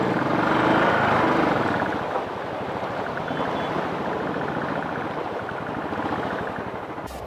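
Motorcycle engine running at low speed with a steady, rapid pulsing, heard close up from the bike and mixed with noise from riding over rough rocky ground.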